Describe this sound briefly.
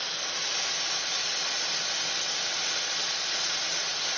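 Faucet running steadily into a stainless steel sink partly filled with water, the stream falling onto a baby's hands and into the bathwater.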